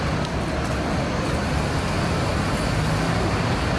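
Steady background din of road traffic and buses running.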